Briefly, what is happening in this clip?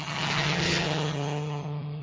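Turbocharged four-cylinder rally car, a Mitsubishi Lancer Evo IX, passing close at speed on a gravel road.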